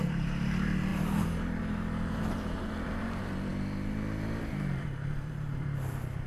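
Motorcycle engine running at low speed on a dirt track. Its note climbs for a few seconds, then drops sharply about four and a half seconds in.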